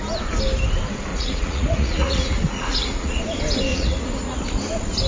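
Birds chirping: short, scattered calls and whistles, some high and some lower, over a steady thin high-pitched tone and a low, uneven rumble.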